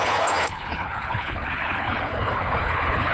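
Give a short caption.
Light chimes ringing irregularly over steady background noise.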